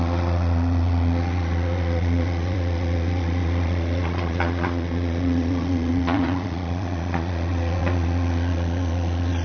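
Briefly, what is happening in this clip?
Hitachi UH045-5 excavator's diesel engine running steadily under load as it digs out a muddy ditch, with a tone that shifts in pitch as the boom and bucket move.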